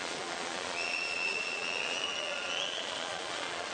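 Swimming-pool din of freestyle swimmers splashing and crowd noise in an indoor pool hall. About half a second in, a high, steady whistle cuts through for about two seconds, rising slightly at its end.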